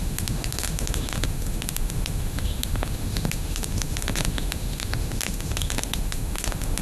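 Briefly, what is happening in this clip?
Bonfire of dry brushwood and leaves crackling.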